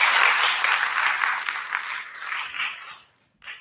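Audience applauding, the clapping thinning out and fading away about three seconds in, with a few last separate claps near the end.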